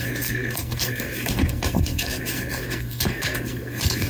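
Scattered light taps and clicks of trading cards being handled, flipped and set down on a table, a few sharper ones about halfway through and near the end, over a faint steady low hum.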